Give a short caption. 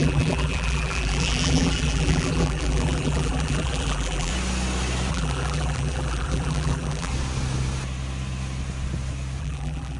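Kubota MU4501 tractor's four-cylinder diesel engine running steadily under load while it pulls a rotavator through a flooded paddy field.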